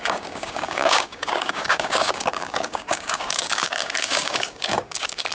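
Hands handling and opening a small cardboard trading-card box and sliding out the card inside: rustling, scraping and crinkling of cardboard and wrapper, broken by many small clicks and taps.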